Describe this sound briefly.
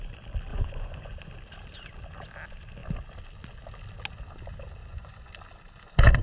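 Underwater sound heard through a camera housing.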